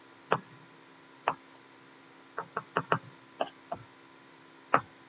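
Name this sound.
computer mouse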